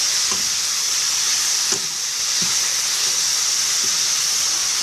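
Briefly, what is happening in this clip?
Chopped garlic, onion and green onion frying in hot oil in a pan, a steady sizzle.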